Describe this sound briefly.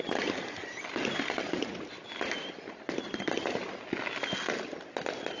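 Aerial fireworks bursting overhead: a long string of sharp bangs and pops, some single and some in quick clusters, with no real pause.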